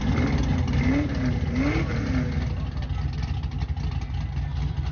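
Engine of a lowered 1960s pickup truck idling with a loud, deep rumble, given a few quick throttle blips that rise and fall about one to two and a half seconds in.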